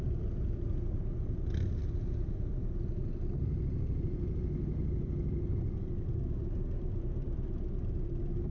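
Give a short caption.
Motorcycle engine running steadily at low road speed in slow traffic, a continuous low rumble heard from the rider's own bike.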